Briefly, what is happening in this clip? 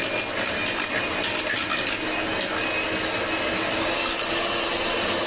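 Electric hand mixer running, its twin beaters whipping cream in a stainless-steel pot.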